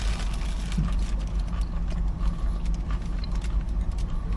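A man chewing a mouthful of burrito: irregular wet mouth clicks and smacks over a low steady hum.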